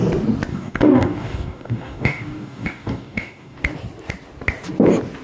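Cupped hands popped together to mimic a water drop: an irregular string of short pops, some with a brief hollow plink, the loudest about half a second in and near the end.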